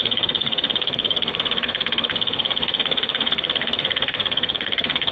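Relay from a microwave oven wired as a buzzer, its contacts chattering in a faint, fast, even stream of clicks as it makes and breaks current through the microwave oven transformer's primary to drive a spark gap. A few louder clicks stand out.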